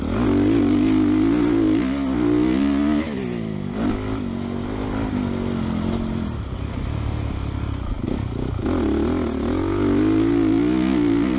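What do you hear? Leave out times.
Honda motocross bike's engine ridden hard on a dirt track, its pitch climbing and dropping again and again as the throttle is opened and chopped, heard close up from a helmet camera with wind and track noise.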